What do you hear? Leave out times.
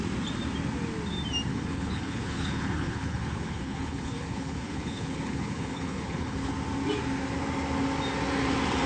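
Motorcycle engine running steadily at low speed in slow, jammed traffic, with other vehicles around.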